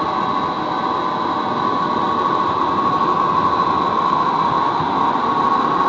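HO scale model train rolling along its track, heard from a camera riding on the train: a steady running rumble with a thin, high steady whine over it.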